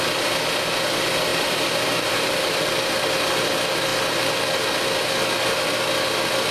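Refrigerant recovery machine (an Appion G5Twin) running steadily near the end of recovery: an even hum with a steady mid-pitched tone over its motor and fan noise.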